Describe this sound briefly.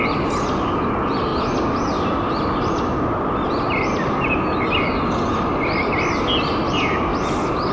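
Steady rush of water from a fast river and waterfall.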